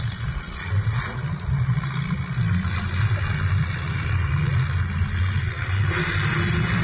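Several V8 stock car engines revving unevenly as a race gets under way, growing louder about half a second in and again toward the end.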